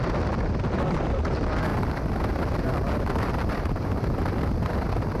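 Loud, steady wind rushing over the camera microphone of a BMW F800 motorcycle riding at road speed, mixed with the bike's running.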